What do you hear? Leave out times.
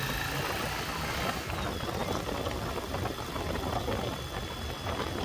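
1996 Yamaha Virago XV750's air-cooled V-twin engine running on the road, its note rising and falling as the bike speeds up and eases off.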